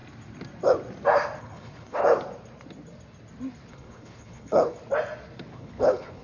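A dog barking: about seven short barks at uneven intervals.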